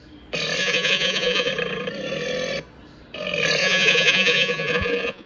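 A tablet animal-sounds app plays its crocodile call through the tablet's speaker: the same recorded clip, about two seconds long, repeats with short gaps. Two plays are heard whole, the tail of one ends just after the start, and another begins at the very end.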